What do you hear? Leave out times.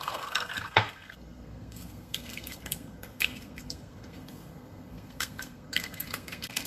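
Small kitchen clicks and taps.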